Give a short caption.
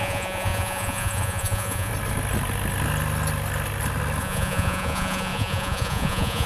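JCB 3DX backhoe loader's diesel engine running under load as the machine pushes soil with its front bucket. The engine note shifts up and down a few times as it works.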